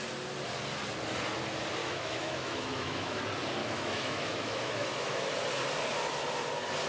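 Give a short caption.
Dirt-track race car engines running hard at speed, with their pitch rising and falling as the cars throttle and pass.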